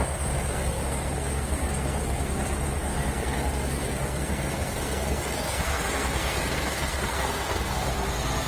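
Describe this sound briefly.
Eurocopter Écureuil helicopter hovering low and descending to land, its rotor beat running steadily under a high turbine whine.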